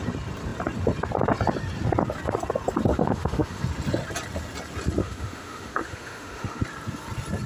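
Wind buffeting the microphone in irregular gusts, with low rumble and scattered knocks from riding along a bumpy dirt track.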